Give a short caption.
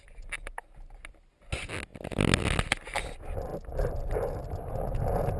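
Hard plastic wheels of a PlasmaCar ride-on toy rolling across a hardwood floor.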